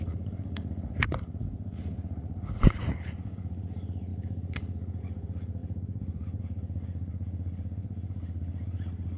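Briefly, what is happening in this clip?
Small boat engine running at a steady low idle, with a few sharp knocks.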